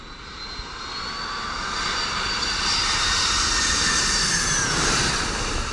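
Boeing 747's four jet engines on final approach, growing steadily louder as the airliner comes in low overhead. A high engine whine slides down in pitch about five seconds in as it passes.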